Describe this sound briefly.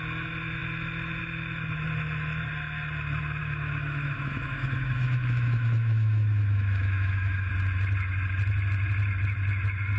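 Sports motorcycle engine heard onboard, accelerating away through the gears.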